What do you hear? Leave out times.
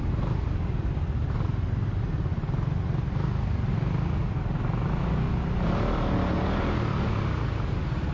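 Suzuki Raider 150 Fi's single-cylinder engine running under way, its note rising and falling several times as the throttle opens and closes.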